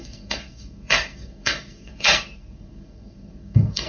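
Four sharp clicks, evenly spaced about half a second apart, in the first two and a half seconds, followed by a soft low thump near the end.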